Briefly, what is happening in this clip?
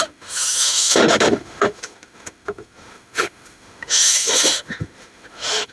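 Hand saw cutting across a bamboo pole in several bursts of quick back-and-forth strokes.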